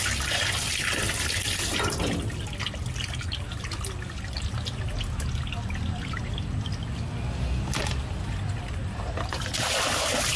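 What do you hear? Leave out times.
Water sloshing as raw fish is rinsed by hand in a plastic basin.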